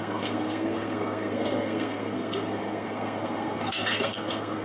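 Small metal parts and tools being handled and clinking, with one sharper metal clank about four seconds in followed by a few lighter taps.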